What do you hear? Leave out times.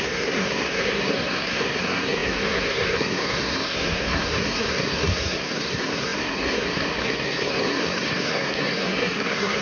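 Radio-controlled scale model helicopter running at flight power: steady rotor and engine noise with a thin high whine on top.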